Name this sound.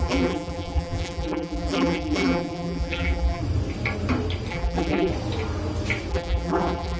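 dough patting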